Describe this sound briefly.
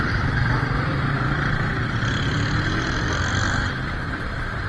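Street traffic: vehicle engines running in a low, steady rumble.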